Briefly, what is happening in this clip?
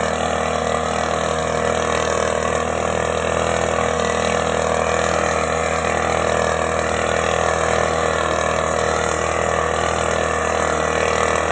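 Backpack engine-powered blower running steadily at working speed as it broadcasts granular fertilizer over a rice paddy, its pitch wavering slightly.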